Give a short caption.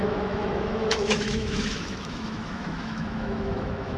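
Steady wind on the microphone over rushing tidal water.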